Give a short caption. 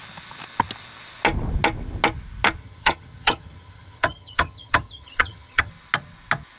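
Hammer blows on a log, each with a short metallic ring. A few scattered light knocks come first.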